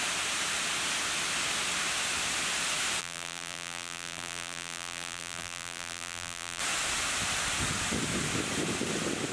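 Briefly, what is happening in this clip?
Water spilling over a long stone weir, a steady rushing.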